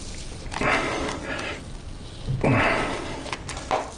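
Heavy, strained breathing from a man straining to twist an apple apart with his bare hands: two long effortful exhalations, the second more forceful. A single sharp click comes near the end, and the apple does not split.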